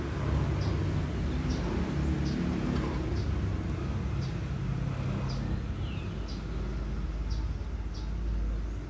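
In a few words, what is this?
rumble and birds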